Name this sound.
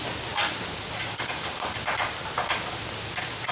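Allen key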